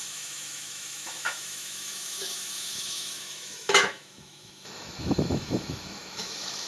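Chicken and tomatoes sizzling in an aluminium karahi as they are stirred with a wooden spoon. About three and a half seconds in, the aluminium lid goes on with a single clink that muffles the sizzle. A brief clatter follows as the lid is settled.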